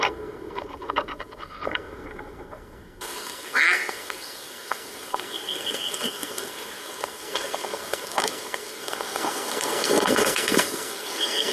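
Live decoy hen duck quacking to call in drakes: one loud falling quack about three and a half seconds in, then a quick run of quacks near the end. A single sharp click comes between them and is the loudest moment.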